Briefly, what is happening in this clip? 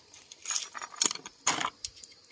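Allen wrench clicking and clinking against the bolts of a Yamaha Mio Sporty's timing-chain cap as they are loosened: a scattered series of light metallic clicks.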